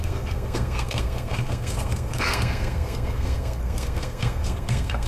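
Fillet knife slicing along a yellowtail snapper's backbone and cutting through the rib bones, with scattered sharp clicks and scrapes from the blade against the bones and the plastic cutting board. A low steady hum runs underneath.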